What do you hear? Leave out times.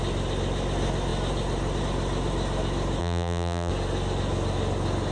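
Scania 111 truck's diesel engine idling steadily, heard from inside the cab.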